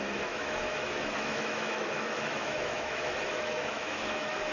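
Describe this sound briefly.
Upright vacuum cleaner running steadily, a loud rushing hiss with a constant motor whine, starting and stopping abruptly.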